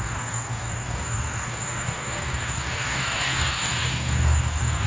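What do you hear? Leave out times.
Forest insects trilling steadily at a high pitch.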